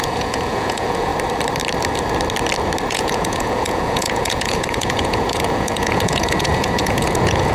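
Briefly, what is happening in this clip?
Riding noise of a motorized two-wheeler on the move: steady wind and road rush on the microphone.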